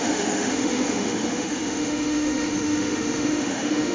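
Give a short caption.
Hoover Nextra HNF6127 washing machine filling with water.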